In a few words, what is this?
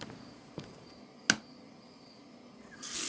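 water tap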